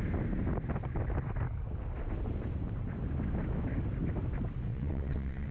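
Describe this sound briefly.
Heavy wind buffeting the microphone, a steady low rumble, over water rushing past the hulls of a Hobie 16 catamaran under sail.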